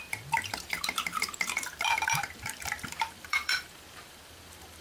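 Liquid poured from a glass bottle into a drinking glass: a ringing clink of glass on glass, then gurgling and glugging for about three and a half seconds, with a couple more clinks as the pour ends.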